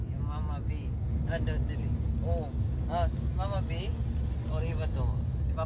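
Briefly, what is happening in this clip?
Steady low rumble of a moving car heard inside the cabin, with people talking over it.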